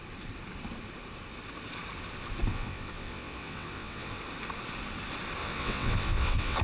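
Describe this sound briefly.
Whitewater rapid rushing around an open canoe as it runs down through the waves, the noise slowly growing.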